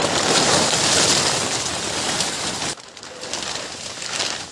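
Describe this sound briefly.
Large plastic tarp rustling and crinkling as it is dragged and spread over a haystack.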